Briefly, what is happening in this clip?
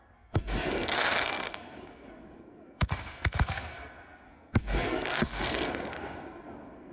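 A string of 5-inch Valhalla canister aerial shells launching and bursting.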